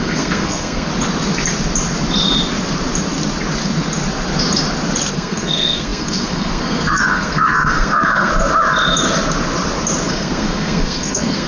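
Birds calling, faint against a quiet background: short high chirps every couple of seconds, and a run of about four harsher, falling calls about seven and a half seconds in.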